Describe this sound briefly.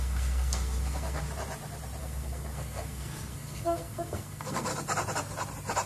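Pen scratching on sketchbook paper in short strokes as figures are written.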